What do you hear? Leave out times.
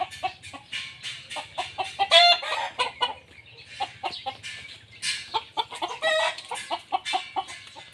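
Chickens clucking in a dense run of short, rapid calls.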